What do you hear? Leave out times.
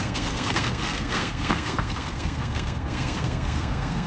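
Subaru's engine idling steadily with the hatch open.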